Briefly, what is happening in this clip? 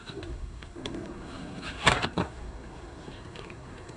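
Cordless drill boring holes into the edge of a solar panel in-roof mounting tray.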